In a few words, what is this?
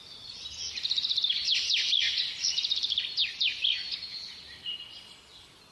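bird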